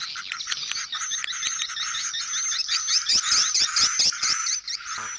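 Edible-nest swiftlet colony calls: a dense chorus of overlapping high twittering chirps, a 'sedot anakan' lure recording played in swiftlet houses to draw young birds in. A lower steady tone joins in near the end.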